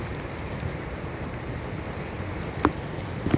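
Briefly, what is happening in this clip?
Open fire burning with a steady hiss and a few sharp crackling pops.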